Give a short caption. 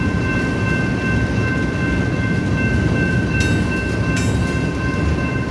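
Double-stack intermodal container train rolling past: a steady rumble of steel wheels on the rails, with a steady high squeal held over it and a few scattered clanks.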